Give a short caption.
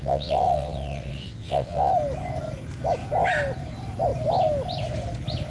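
Caged decoy spotted dove cooing repeatedly in short phrases.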